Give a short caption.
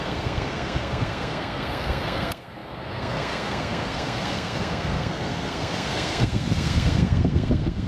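Ocean surf washing around shoreline rocks, a steady rush of water.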